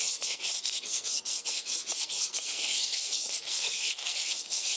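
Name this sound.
sandpaper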